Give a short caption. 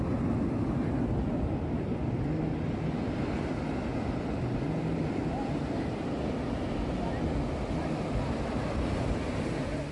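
Ocean surf breaking and washing up a sandy shore, a steady rushing noise, with wind rumbling on the phone's microphone.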